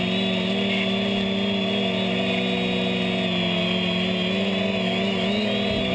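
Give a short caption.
HobbyKing H550 hexacopter's six motors and propellers whirring steadily, heard from the camera mounted on the craft. Several steady tones rise and fall slightly as the throttle changes.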